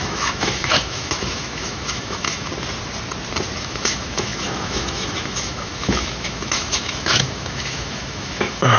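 Baseball trading cards flipped through by hand: faint, irregular light clicks and flicks as card edges snap past one another, with soft sliding in between.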